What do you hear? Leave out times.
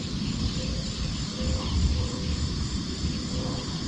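Steady high-pitched insect chorus of crickets over a fluctuating low rumble of wind on the microphone.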